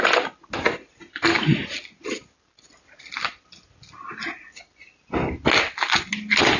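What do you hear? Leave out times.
A vacuum-packed plastic bag being lifted out of a chamber vacuum sealer and handled: irregular crinkling and rustling of the tight plastic with small knocks against the steel machine.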